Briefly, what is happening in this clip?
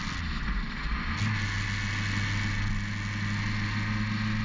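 Motorcycle engine heard from on board the moving bike, running steadily at road speed with wind rushing past.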